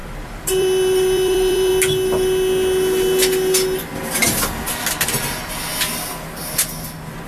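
A loud, steady horn-like warning tone at one pitch sounds for about three seconds, starting and stopping abruptly. After it, a scatter of sharp clicks and knocks over a steady vehicle rumble.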